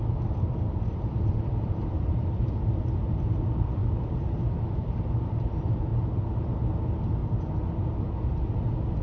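Steady low rumble of road and engine noise heard inside the cabin of a car cruising along a highway.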